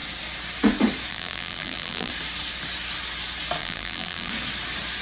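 Chicken frying in hot oil, a steady sizzle, with a short louder sound about a second in.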